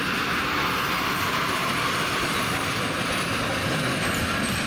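Red ZSSK electric locomotive running through the station tracks: a steady mix of wheel-on-rail noise and a low rumble.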